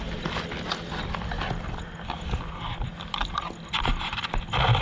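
Irregular clicks and knocks from a laser tag gun with a GoPro mounted on it as it is handled and carried, getting louder and busier near the end.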